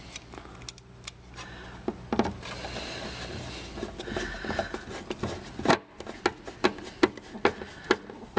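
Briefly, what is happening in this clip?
Screwdriver driving stainless steel self-tapping screws into a Land Rover Defender's headlight mounting ring: irregular small clicks and stretches of scraping and rubbing, metal on metal.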